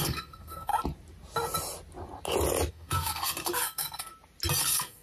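Metal spoon scraping and clinking against a stainless steel bowl while scooping thukpa broth, in several short bursts.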